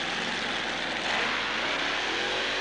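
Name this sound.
tractor engine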